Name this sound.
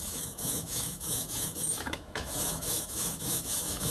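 ink roller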